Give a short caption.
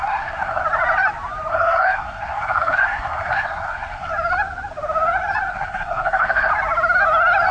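Dense chorus of mountain brown frogs (Rana ornativentris) calling, short croaking calls overlapping one another without a break.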